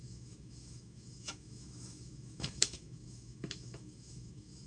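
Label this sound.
plastic snaps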